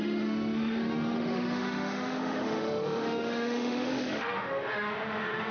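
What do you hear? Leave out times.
Porsche 935 K3 race cars' twin-turbo flat-six engines under hard acceleration, the note rising through each gear and breaking at the shifts.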